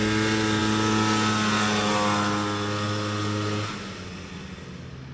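Snowmobile engine running at a steady pitch while the sled rides across the yard. It drops away sharply about three and a half seconds in.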